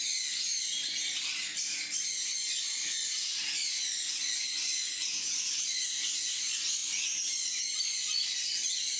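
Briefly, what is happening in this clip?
A large flock of budgerigars chattering, many birds chirping at once in a steady, high-pitched din.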